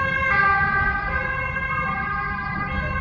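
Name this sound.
siren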